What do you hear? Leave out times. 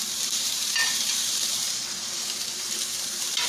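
Machaca (dried shredded beef) with onion and bell pepper frying in a stainless steel skillet: a steady sizzle, with a few short scraping strokes of stirring.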